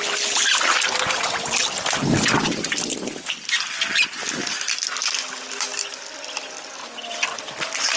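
Muscovy ducks and ducklings foraging through dry twigs and leaf litter: scattered rustles and clicks.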